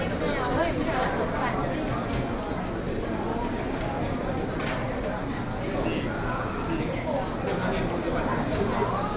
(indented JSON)
{
  "title": "National Taiwan University Hospital - Hospital",
  "date": "2012-10-09 16:06:00",
  "latitude": "25.04",
  "longitude": "121.52",
  "altitude": "33",
  "timezone": "Asia/Taipei"
}